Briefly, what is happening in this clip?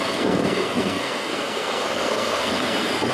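Kambrook hand-held electric mixer running, its beaters whisking egg whites in a stainless steel bowl as sugar and flour are fed in. The motor is starting to struggle as the mix gets thick.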